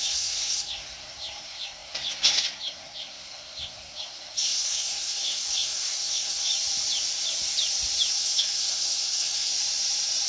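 Gravity-feed air spray gun hissing steadily as it sprays paint. It stops for about four seconds, starting about a second in, with a sharp click during the pause, then starts again. A faint short chirp repeats about three times a second throughout.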